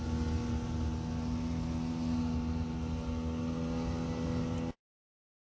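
Speedboat engine running steadily at speed, with rushing noise under it, cutting off abruptly near the end.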